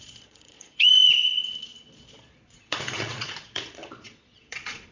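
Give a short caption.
Surprise eggs and candies being unwrapped and handled: crinkling wrappers and clicking, snapping plastic in scattered short bursts.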